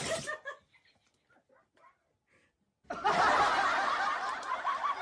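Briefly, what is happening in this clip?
A white dog vocalizing in drawn-out, wavering howl-like yowls.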